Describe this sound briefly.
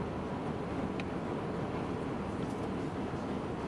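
Steady cabin noise inside an Airbus A319 airliner in flight: a constant low drone of the jet engines and the airflow over the fuselage, heard from a window seat over the wing.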